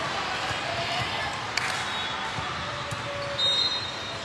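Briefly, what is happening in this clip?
Volleyball tournament hall ambience: many voices talking at once, volleyballs bouncing and being struck on the courts, and several short high squeaks, echoing in a large hall.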